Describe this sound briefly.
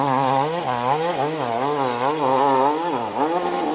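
Enduro motorcycle engine.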